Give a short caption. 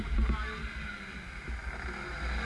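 A small two-stroke racing scooter engine running.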